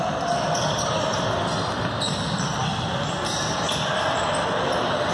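A basketball bouncing on an indoor court during a game, over a steady background murmur of voices in the gym.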